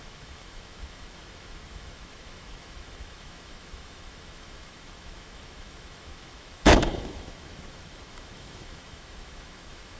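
A single suppressed rifle shot about six and a half seconds in: one sharp report with a short fading tail, over a steady hiss.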